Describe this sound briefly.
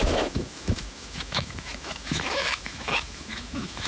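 Clear plastic CD sleeve rustling and crinkling in the hands as the CD-R is slid out, with irregular clicks and knocks from handling close to the microphone.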